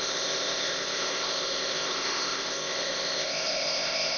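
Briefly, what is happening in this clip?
Wood lathe running with a steady motor whine over hiss as a spinning hardwood finial is cut and sanded.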